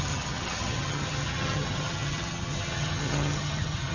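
3D-printed drone's motors and propellers buzzing steadily as it holds position overhead in loiter mode, with a thin steady high tone above the buzz.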